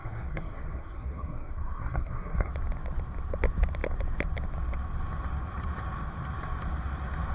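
Riding noise picked up by a bicycle helmet camera: a steady wind rumble on the microphone and road hum. A cluster of light clicks and rattles comes about two to four seconds in.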